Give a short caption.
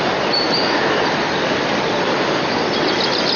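Songbirds singing in short, high phrases over steady outdoor background noise.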